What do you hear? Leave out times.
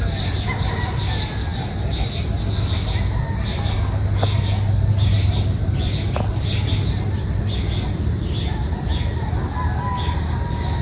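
Evening outdoor ambience of insects and birds.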